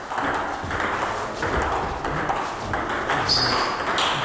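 Table tennis ball being struck again and again, sharp clicks off bats and table tops.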